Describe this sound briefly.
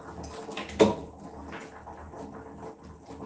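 Oiled dough being pressed and turned by hand in a steel bowl: soft squelching slaps.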